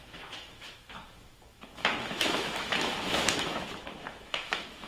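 Clear plastic sheeting crinkling and rustling as it is pulled up and hung, with irregular sharp crackles starting about two seconds in.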